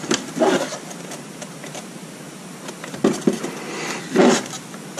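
Laser-cut plastic panels of a box held together with masking tape, knocking and squeaking against each other as the box is handled and turned over. There are a couple of sharp knocks about two and a half seconds in and a louder one about a second later.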